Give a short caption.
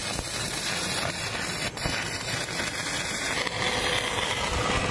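Stick welding on steel beams: the electrode's arc crackling and sizzling continuously.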